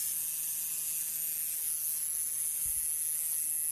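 Electric tattoo machine buzzing steadily as it works on a pig's skin.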